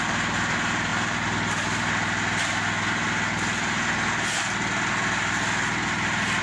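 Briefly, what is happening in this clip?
Portable drum concrete mixer's engine running steadily, with a few brief scrapes of a shovel in wet concrete.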